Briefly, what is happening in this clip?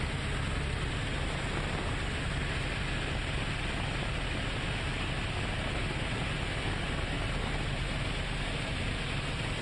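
Helicopter cabin noise in flight.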